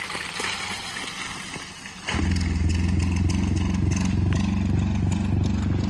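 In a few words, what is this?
motorcycle engine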